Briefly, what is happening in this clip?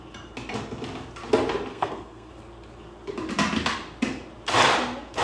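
Dishes and kitchen utensils being handled.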